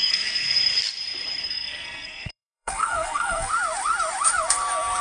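Emergency vehicle siren sweeping rapidly up and down, about three times a second, with steady tones joining in near the end. Before a brief silent cut about halfway through, a higher, faster warbling alarm tone fades away.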